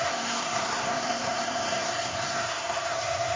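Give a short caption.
RF45 CNC milling machine cutting 3D lightening panels into a 1911 pistol slide with a small end mill.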